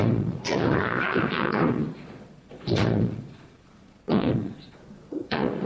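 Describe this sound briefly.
Foosball table in play.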